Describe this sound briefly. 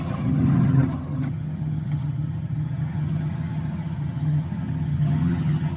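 Four-wheel-drive engines revving hard on a steep, rutted sand climb, with tyres spinning and throwing dirt.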